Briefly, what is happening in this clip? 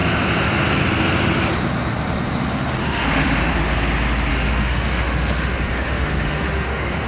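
Road traffic and running vehicle engines with a steady low hum, and voices in the background. The sound changes abruptly several times.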